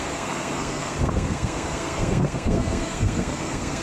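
Steady hum of shop room ambience, like a running fan or air conditioner. A few short low bumps on the microphone come about a second in and again between two and three and a half seconds.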